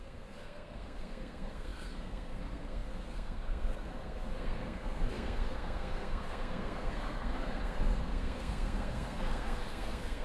Inside a passage with stores for more expensive clothes, a hair stylist and some doctors. A modernistic, cold reverbing stone and glass architecture.
An artificial laugh in an empty atmosphere. In the distance the clock bell play of the shopping zone.
Projekt - Stadtklang//: Hörorte - topographic field recordings and social ambiences
Essen, Germany, 9 June